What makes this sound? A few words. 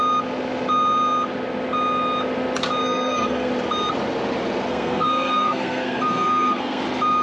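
reversing alarm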